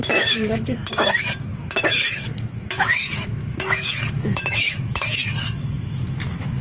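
Metal spoon scraping and scooping thick crab curry against steel cookware, about six strokes roughly a second apart that stop near the end, over a steady low hum.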